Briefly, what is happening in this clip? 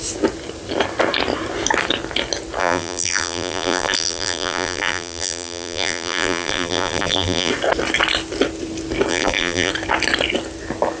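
A person chewing and biting chicken curry and puri close to the microphone, with many short, sharp, wet mouth clicks. A steady faint hum runs underneath.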